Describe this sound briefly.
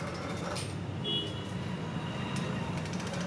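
Street traffic running, with short vehicle horn honks.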